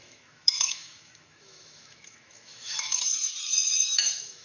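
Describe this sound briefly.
A spoon scraping and clinking against dishes in a few bursts.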